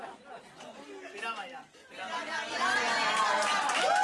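Several people talking over one another in a group, getting louder in the second half.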